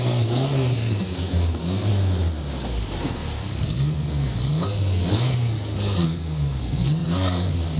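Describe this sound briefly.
Stock car engine revving up and falling back over and over as the car accelerates and lifts, heard from inside the car, with frequent rattling knocks from the body.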